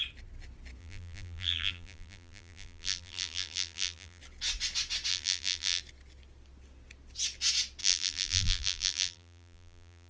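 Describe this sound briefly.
Felting needle stabbing repeatedly into wool.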